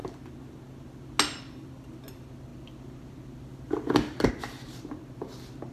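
Spoon knocking and scraping in a bowl while corn starch is stirred in: one sharp knock about a second in, then a quick cluster of knocks and scrapes around three and a half seconds in.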